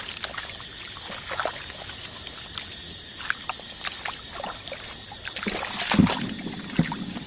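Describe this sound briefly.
Hands digging and scooping through wet mud and shallow water.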